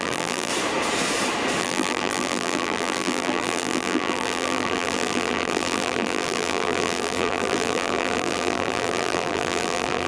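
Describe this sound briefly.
Replica of the Adler steam locomotive, built in 1935, running with its train.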